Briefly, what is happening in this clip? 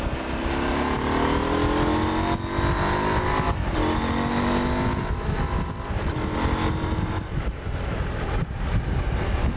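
KTM 890 Adventure's parallel-twin engine on its stock exhaust, heard from the rider's seat.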